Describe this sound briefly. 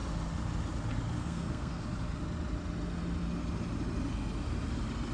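Range Rover Velar's 2.0-litre four-cylinder turbodiesel idling steadily, a continuous low rumble with a faint steady tone over it.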